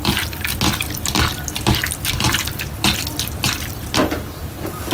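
Fingers tossing sliced raw sea bass in soy sauce in a bowl: faint, irregular wet squelches and small clicks.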